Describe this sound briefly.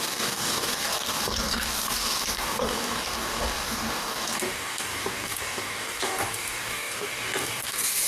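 Running water first.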